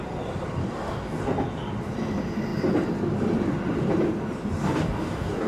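JR East E531-series electric train running, heard from inside its front car: a steady rumble of wheels on rail, with a few faint clicks from rail joints.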